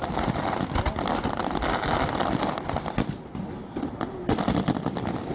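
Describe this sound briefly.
Aerial fireworks shells bursting in rapid succession, their bangs and pops running together.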